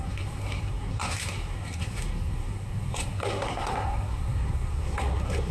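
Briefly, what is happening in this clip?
Plastic food bowls handled and knocked against a concrete floor: a few scattered clicks and clatters over a steady low rumble.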